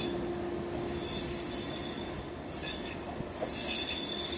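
ČD railjet passenger coaches rolling along the station track with a steady rumble, their wheels squealing in high-pitched screeches that come and go several times and are loudest near the end.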